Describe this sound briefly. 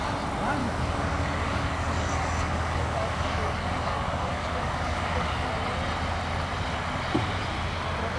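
Distant road traffic heard across an open field.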